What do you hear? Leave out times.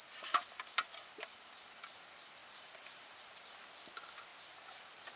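Steady high-pitched insect buzz.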